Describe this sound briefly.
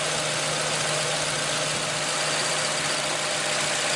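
Mercury Grand Marquis V8 idling steadily, heard from its open engine bay.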